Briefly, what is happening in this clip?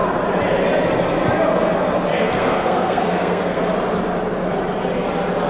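Murmur of many voices from spectators and players in a large gym, with a volleyball bouncing on the hardwood floor now and then.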